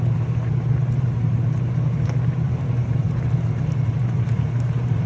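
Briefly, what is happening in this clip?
Ramen cooking.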